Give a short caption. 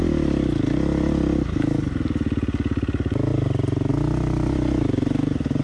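Dirt bike engine running and revving, its pitch wavering up and down, as the bike struggles stuck on a steep hill climb.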